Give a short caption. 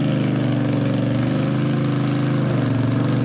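Engines of big-tired mud-bog vehicles running loud. First a lifted Chevy Blazer mud truck's engine holds an even note.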